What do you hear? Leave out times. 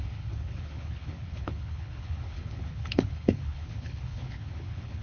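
Rain falling, with scattered sharp ticks of single drops striking close by at irregular intervals over a steady low rumble.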